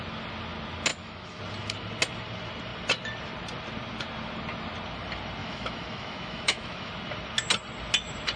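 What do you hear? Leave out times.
Railroad track workers' spike mauls striking steel spikes and tie plates: sharp metal clanks at an uneven pace, sometimes several in quick succession. An engine idles steadily underneath.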